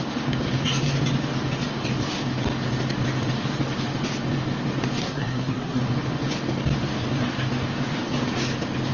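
Brush pen tips stroking and tapping on paper, giving scattered light ticks and scratches over a steady low hum.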